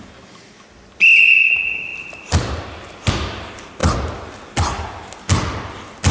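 A whistle blows once for about a second. Then come sharp, echoing slaps at an even pace, about one every three quarters of a second, keeping time for a set of push-ups.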